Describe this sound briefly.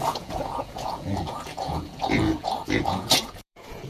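Pigs eating feed at a trough, chewing and munching in a run of quick, irregular crunches.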